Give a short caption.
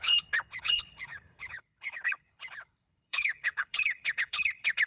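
Grey francolin calling.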